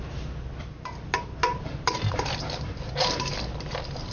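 Metal utensil clinking and scraping against a stainless-steel mixing bowl as salad greens are tossed with dressing: irregular clinks starting about half a second in, each with a short metallic ring.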